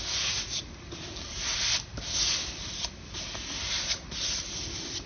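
Paintbrush swishing wet mahogany wood stain across a bare pine board, faint scratchy bristle strokes about once a second.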